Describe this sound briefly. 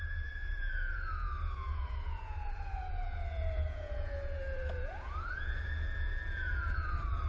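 Fire engine siren in wail mode.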